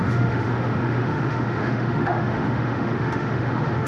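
A steady low hum under an even hiss, with no distinct event standing out.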